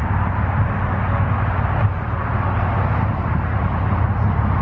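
Pickup truck engine idling with a steady low note, along with general parking-lot noise.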